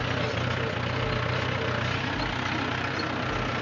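Mahindra tractor's diesel engine running steadily at close range, a constant low drone.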